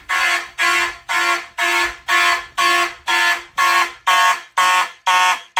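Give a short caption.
Several fire alarm horns, among them a Federal Signal 450D horn and Simplex horn-strobes, sounding together in march-time code.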